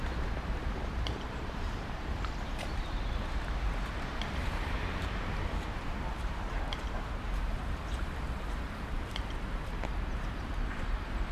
Soundscapes > Urban
City of Ghent 1
Soundscape of the city of Ghent. December 2025. Recorded with Stogie microphones in a Zoom F3.
city, belgium, ambiance, ghent